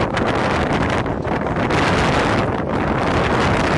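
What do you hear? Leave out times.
Wind buffeting the microphone: a loud, steady rushing noise that runs on without a break.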